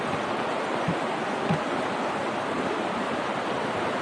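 Steady rush of a river in flood, fast brown water churning past its banks.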